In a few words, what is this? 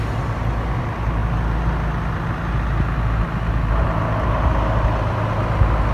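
vehicle engine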